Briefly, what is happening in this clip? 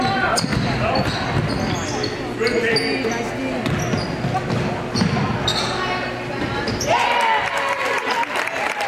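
A basketball being dribbled on a hardwood gym floor, with players and onlookers shouting and calling out, all echoing in the gymnasium.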